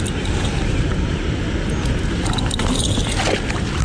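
Wind rumbling on the microphone, with a few small clinks and a brief scraping rustle about two and a half seconds in.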